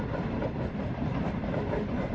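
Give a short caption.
Freight train of container wagons rolling past, the wheels clicking and clattering over the rail joints.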